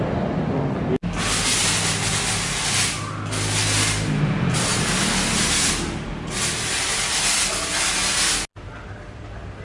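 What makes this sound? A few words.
sprayer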